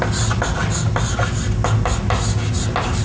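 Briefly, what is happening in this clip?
Chalk on a blackboard while writing.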